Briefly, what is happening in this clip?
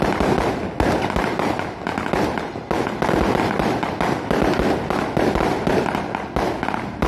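Fireworks and firecrackers going off in a dense, unbroken barrage of bangs and crackles, the blasts overlapping with hardly a pause.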